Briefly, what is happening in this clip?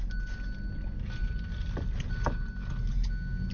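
Car engine and road noise heard inside the cabin while driving, the engine note slowly rising and falling.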